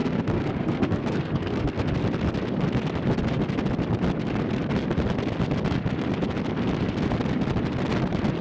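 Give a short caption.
Loud, steady wind buffeting the microphone on an open motorboat running at about 40 mph, with the boat's running noise mixed in beneath it.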